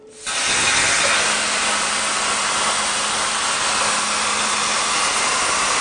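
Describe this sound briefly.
Powermax85 plasma cutter on a CNC table cutting a straight line across 1/8 inch mild steel: a loud, steady hiss of the arc and air.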